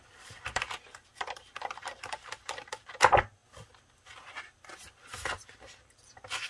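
Patterned scrapbook paper rustling as a paper pad is handled and a sheet is pulled out: a run of short crinkles and swishes, the loudest about three seconds in.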